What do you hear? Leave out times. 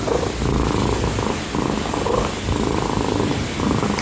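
A tabby cat purring softly and steadily while being scratched under the chin and on the cheeks.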